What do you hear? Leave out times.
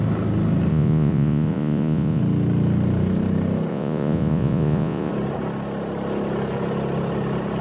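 Outboard motor pushing an aluminum Grumman sport boat along at speed. The engine runs steadily, its note shifting a couple of times.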